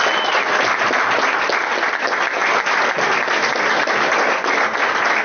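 Audience applauding: dense, steady clapping from a small crowd.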